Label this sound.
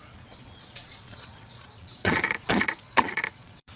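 tearing food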